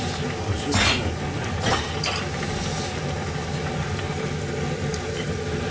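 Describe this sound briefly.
Sukiyaki broth boiling hard in a pot on a gas burner, a steady bubbling hiss, with a few sharp metal clinks of a ladle against the pot and a small dish.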